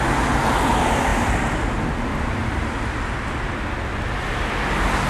Bus station in the heart of ulm. there are a few people and traffik noise. Busses and suburban trains arrive and depart.
Ulm, Germany, 26 October 2012